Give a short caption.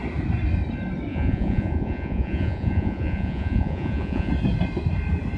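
Freight train cars rolling past at close range.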